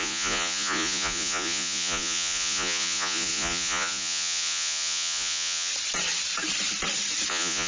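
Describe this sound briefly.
Diced bacon sizzling in oil in a frying pan, a steady hiss broken by frequent clicks and scrapes of a utensil stirring it against the pan. The bacon is being fried until crisp.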